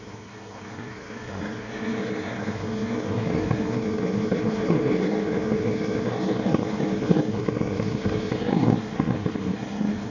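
A Tohatsu outboard motor on a plywood skiff throttling up. Its pitch rises over a few seconds and then holds steady at speed. Near the end there are bumps of wind on the microphone.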